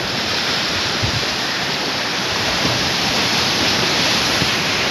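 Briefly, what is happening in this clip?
Ocean surf: a steady rush of waves breaking.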